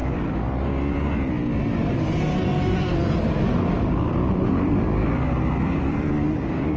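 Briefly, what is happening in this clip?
Kawasaki dirt bike engine racing on a dirt track, revving up and falling back again and again as the throttle is worked through the corners.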